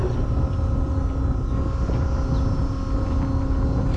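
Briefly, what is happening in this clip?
An engine droning steadily, with a constant hum over a low, wavering rumble.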